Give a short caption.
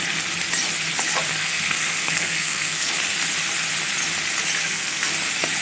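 Potato pieces and tender drumstick pods frying in oil in a metal karahi: a steady sizzle, with the metal spatula scraping and clicking against the pan now and then as they are stirred.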